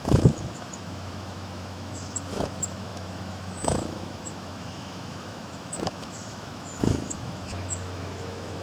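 Small birds (coal tits) landing on and pecking seed from a feeding table: several sharp knocks and wing flutters, the loudest about half a second in, with many short, high bird calls. A low steady hum starts about a second in.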